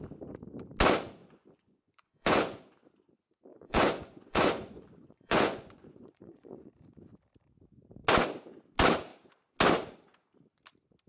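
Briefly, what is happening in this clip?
Zenith Z43P, an HK93-clone .223 rifle, fired as single shots.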